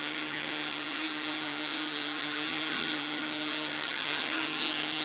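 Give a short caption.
Countertop blender running steadily at full speed, blending cooked yam with water and lemon juice into a liquid: an even motor drone with a constant low tone.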